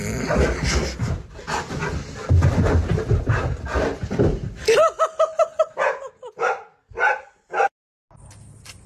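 A dog playing on a bed, scuffling in the duvet, then about halfway a quick run of short high-pitched whining yips that trail off.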